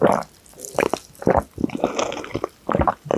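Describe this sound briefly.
Close-miked ASMR mouth sounds.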